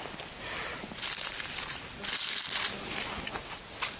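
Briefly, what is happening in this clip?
Dry sticks being snapped and fed into a small wood fire.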